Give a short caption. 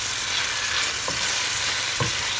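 Sliced onions and garlic sizzling steadily as they fry in oil in a stainless steel pot. A wooden spoon stirs them, with a few scattered clicks against the pot.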